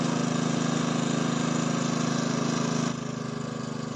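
Small engine running steadily at a constant speed, with a strong low hum. A little after three seconds in it becomes quieter and duller.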